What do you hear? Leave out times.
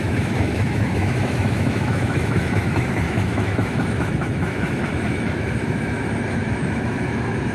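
Heavy freight train of gondola wagons rolling past at speed: a steady rumble of wheels on rail with clickety-clack over the joints. It is louder.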